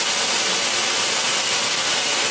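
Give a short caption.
Chicken breast pieces browning in a cast iron skillet over raised heat: a steady, even sizzle.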